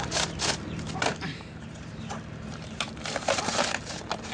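Woven plastic feed sack crackling and rustling as it is gripped and handled around a trap, in irregular crunchy crackles with a few sharper snaps, the sharpest about a second in and around three seconds in.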